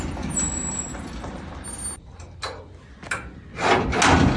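Clicks of a steel latch, then a louder metallic clank about four seconds in as the rear gate of a livestock trailer is unlatched.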